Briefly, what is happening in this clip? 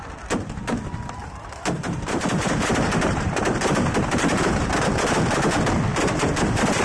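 Firecrackers packed inside a burning Ravan effigy going off.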